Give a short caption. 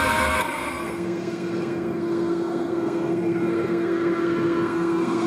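Engine and ducted propeller of a homemade flying hovercraft running at speed, a steady propeller drone.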